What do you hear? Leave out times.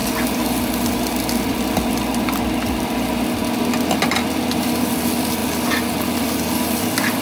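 Chicken and Thai eggplant sizzling in a nonstick frying pan while a wooden spatula stirs them, with scattered taps and scrapes of the spatula against the pan.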